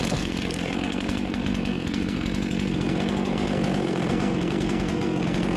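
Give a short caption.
Stihl MS 400 C chainsaw at full throttle.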